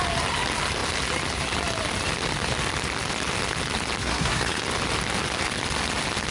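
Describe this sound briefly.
Steady rain falling on a wet paved street, an even hiss.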